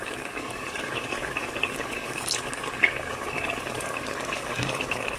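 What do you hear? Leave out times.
Pot of chicken stewing in broth boiling gently on the stove.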